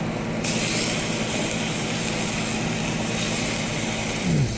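Trout fillets sizzling as they go onto a hot gas griddle. A hiss picks up about half a second in, over a steady low mechanical hum.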